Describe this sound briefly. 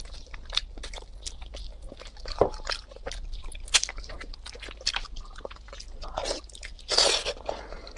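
Close-miked eating of pork tails: wet bites, chewing and quick sharp smacks as the meat and skin are torn and stripped from the tail bones with the teeth.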